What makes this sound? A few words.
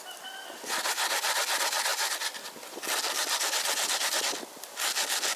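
scraping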